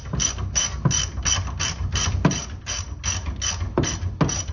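Hand socket ratchet clicking rapidly and evenly, about five clicks a second, as it is swung back and forth to undo a rear suspension bolt.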